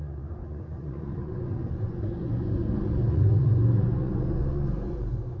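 A low rumble that swells to its loudest about three and a half seconds in, then fades away.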